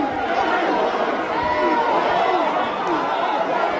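Boxing arena crowd yelling and talking over one another: many overlapping voices at a steady, fairly loud level, with no single voice standing out.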